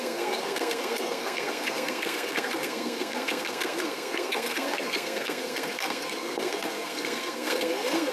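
Irregular light clicks and knocks of divider panels being slid into the slots of a hard plastic case and tapped into place.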